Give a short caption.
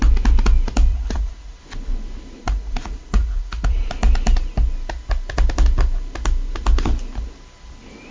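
A pen stylus clicking and tapping on a tablet screen while writing by hand: a quick, irregular run of sharp clicks with soft low knocks, broken by two short pauses.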